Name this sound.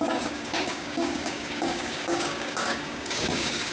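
cooking utensils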